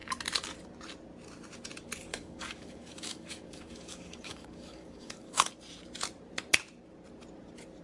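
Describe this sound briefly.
Scissors snipping through thin cured carbon fiber sheet, trimming the excess flashing from a molded part: irregular clusters of short, sharp crunching cuts with quiet gaps between, over a faint steady hum.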